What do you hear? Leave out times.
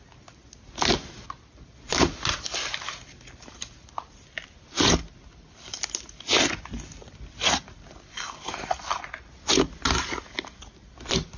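A big batch of thick green slime being pressed, stretched and folded by hand, giving sharp pops and crackles at irregular intervals as trapped air bursts, with a few longer tearing, squishing stretches.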